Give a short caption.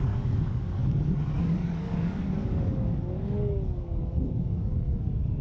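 Porsche Macan S's turbocharged V6 engine revving up and down under a steady low rumble, as the SUV spins its wheels through loose beach sand.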